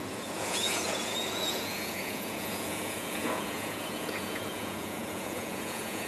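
Hot air rework station blowing a steady rush of air with a faint high whine, heating the solder on an LED TV panel board to reseat a three-pin diode.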